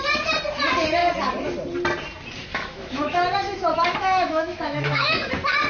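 Chatter of several people talking, children's voices among them.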